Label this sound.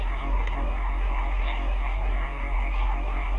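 chirping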